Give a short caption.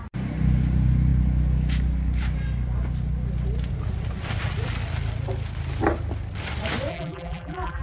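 Hard plastic motorbike body panel being handled.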